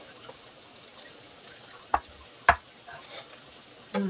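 Metal kitchen tongs clicking twice against a nonstick frying pan, about half a second apart, as pan-fried gyoza are picked up.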